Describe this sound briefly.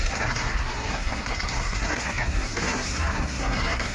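Mountain bike descending dry dirt singletrack at speed: a steady rush of tyres over loose dirt and leaves, with the bike clattering and rattling over bumps, and wind rumbling on the camera's microphone.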